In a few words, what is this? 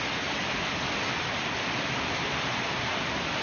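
hiss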